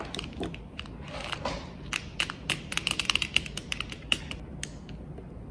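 A quick run of small, sharp clicks and taps, densest about one and a half to four seconds in, with a short rustle just before them.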